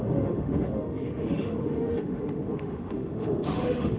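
Footballers shouting to each other during a match, over a steady low rumble of outdoor noise, with a louder shout near the end.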